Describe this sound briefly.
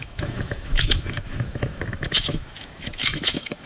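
Sharp clicks and knocks of pistol and magazine handling during a reload on the move: a fresh magazine being brought up to the gun, with gear rattle and footsteps between positions.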